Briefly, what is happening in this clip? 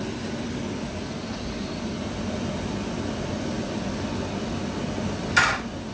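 Steady hum and rush of a large aluminium pot of water at a rolling boil on a gas stove, with a kitchen range-hood fan running. Three sharp knocks against the pot.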